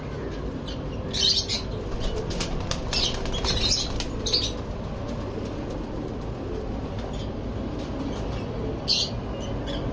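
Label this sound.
pigeon wings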